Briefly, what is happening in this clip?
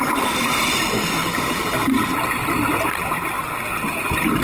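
Scuba diver breathing through a regulator underwater.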